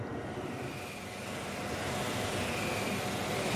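A handheld disc grinder running against a glass sculpture, giving a steady whirring hiss with a faint whine that grows a little louder. It is grinding the glass surface smooth, wearing away the earlier grind lines on the way to a shine.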